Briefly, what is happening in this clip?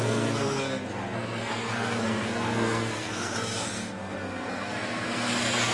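Small short-track stock cars racing around an asphalt oval, their engines running hard and rising and falling in pitch as they lap.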